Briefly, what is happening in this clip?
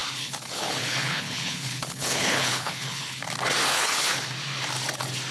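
Hands scooping, squeezing and crumbling coarse dry gritty sand in a plastic tub, letting it pour back down.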